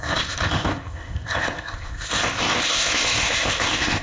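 Sealed product packaging being handled and torn open: crackling clicks, then a loud sustained rip lasting almost two seconds that cuts off suddenly.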